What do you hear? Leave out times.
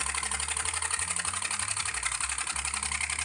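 Homemade hot-air Stirling engine running, its pistons and flywheel linkage making a fast, even mechanical clicking that fades gradually.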